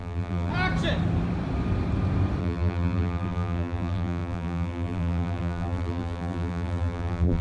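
Steady low rumble of a vehicle engine running. A short, high voice call sounds about half a second in, and a few loud low thumps come near the end.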